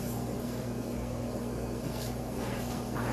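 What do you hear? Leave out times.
A low, steady electrical hum, with scattered faint clicks and light taps.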